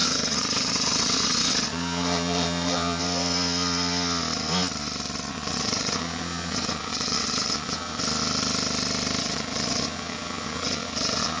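Minimoto pocket bike's small engine running at high revs, its pitch rising and falling with the throttle. The note holds steady for a few seconds near the start and makes a quick swoop about four and a half seconds in.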